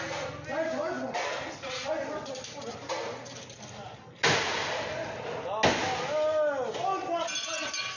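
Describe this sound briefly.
Glass panels being struck and smashed with a rod, a series of crashes with clinking, shattering glass.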